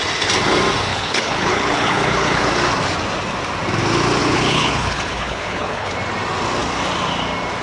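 Motor scooter engine running as the scooter moves off, over steady street noise, with one sharp click about a second in.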